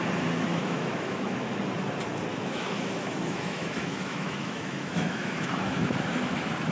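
Steady road noise inside a moving vehicle's cabin: tyres hissing on the road over a low engine hum, with a couple of faint knocks in the second half.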